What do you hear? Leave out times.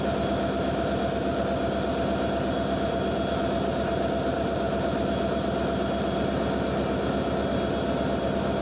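WDP4D diesel-electric locomotive (EMD 710 two-stroke engine) pulling away under power at close range.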